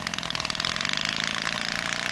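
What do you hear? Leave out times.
3W-55 single-cylinder two-stroke petrol engine of a giant-scale model Spitfire running while the plane taxis, its pitch wavering up and down as the throttle is worked.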